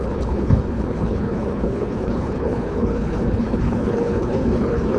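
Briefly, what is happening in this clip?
Steady low rumble of a car idling, heard from inside its cabin.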